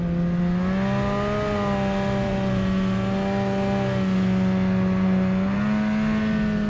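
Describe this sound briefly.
Snowmobile engine running steadily under way.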